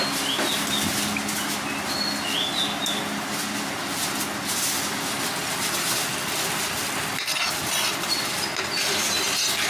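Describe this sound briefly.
Metal ladle stirring a pot of simmering Thai green curry, scraping and clinking irregularly against the pot's side.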